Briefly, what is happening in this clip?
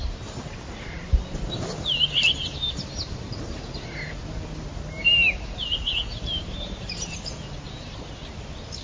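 Small songbirds chirping and calling, many short high calls scattered throughout over a faint steady outdoor background.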